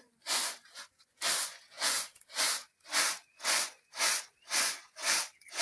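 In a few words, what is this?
winnowing basket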